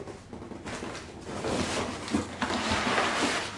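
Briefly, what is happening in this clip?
Cardboard shipping box being opened by hand: packing tape pulled off and flaps handled in a run of sharp knocks and rips.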